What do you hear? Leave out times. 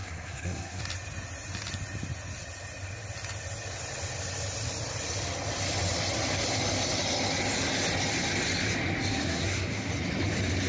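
Intermodal freight train behind a DB Vectron locomotive passing close by: the wagons rumble and clatter over the rails.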